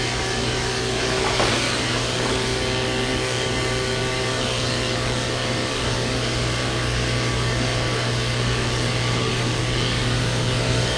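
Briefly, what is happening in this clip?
Electric dog-grooming clippers running with a steady hum as they shave a toy poodle's coat.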